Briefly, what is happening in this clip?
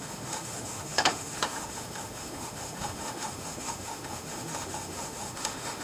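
A steel blade held in a roller-wheeled honing jig scraping back and forth on a fine diamond sharpening plate.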